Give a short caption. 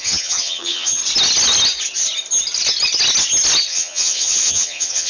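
A flock of caged lovebirds calling all at once: a loud, continuous chatter of shrill, high-pitched chirps and squeals.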